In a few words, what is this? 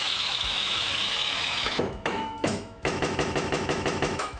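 angle grinder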